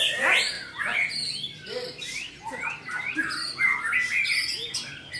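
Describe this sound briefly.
White-rumped shama (murai batu) singing without pause: a rapid, varied stream of whistled phrases, quick sliding notes and short sharp notes.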